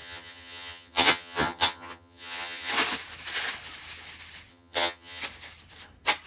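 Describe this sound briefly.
Clear plastic packaging crinkling and rustling as it is handled and opened, with a few sharp crackles.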